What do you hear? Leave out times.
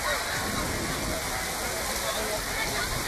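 Torrential rain and gusting wind of a violent thunderstorm, a loud steady rush.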